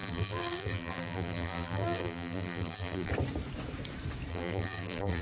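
A bear cub pawing and splashing water in a metal pot, with irregular splashes and knocks of the pot against the wooden deck, about seven over a few seconds.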